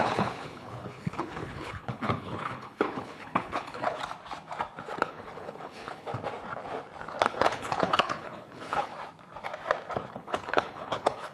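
Cardboard packaging being handled: a cardboard insert lifted and folded and the carton rummaged through, giving irregular rustling, scraping and light knocks.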